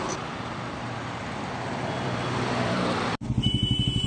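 Road traffic noise from vehicles passing on a street. About three seconds in it cuts off abruptly, and a louder low rumble that pulses quickly takes over, with a steady high tone above it.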